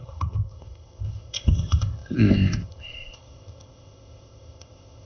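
A few sharp clicks from computer use at a desk, with a quick cluster about one and a half seconds in, over a faint steady hum.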